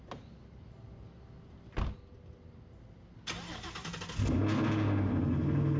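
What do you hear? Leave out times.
A single thump.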